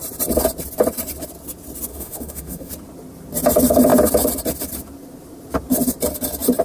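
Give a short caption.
Paintbrush bristles scrubbing over wooden boards in irregular bursts of strokes, with scattered light clicks and taps between them.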